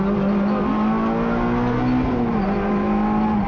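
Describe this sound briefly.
Rally car's engine heard from inside the cabin at full stage pace.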